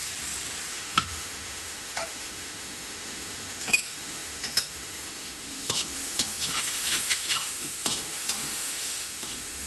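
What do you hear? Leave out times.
Sorrel leaves, chillies and spices sizzling in oil in an iron kadai while a metal spatula stirs them, giving a steady sizzle broken by frequent irregular scrapes and clinks of metal on the pan.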